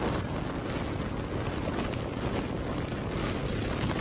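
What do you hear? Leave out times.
Wind rushing over the microphone of a moving motorcycle, mixed with the drone of small motorcycle engines cruising at highway speed.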